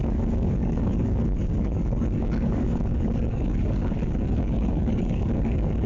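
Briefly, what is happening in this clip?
Airliner's engines at takeoff power with the rumble of the takeoff roll, heard from inside the cabin: a loud, steady roar with a constant hum running through it.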